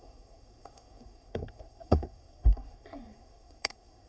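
A few separate computer keyboard taps and mouse clicks, the loudest three between about one and a half and three seconds in, then a sharp click near the end.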